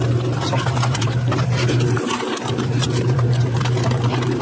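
Metal spoons stirring in plastic instant-pasta cups, making faint scraping and light clicking against the cup walls, over a steady low hum.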